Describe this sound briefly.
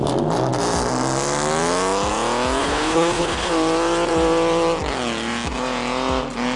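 Hyundai Genesis Coupe accelerating hard away.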